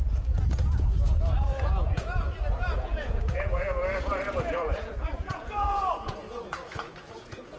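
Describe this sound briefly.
Men's voices shouting and calling across an open football pitch.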